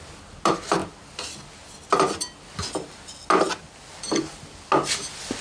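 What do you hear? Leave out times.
Small pottery cups and dishes being set down one after another on a wooden board.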